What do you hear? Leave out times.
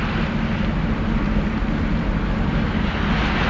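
Steady low rumble of a cruise ship's engines and machinery.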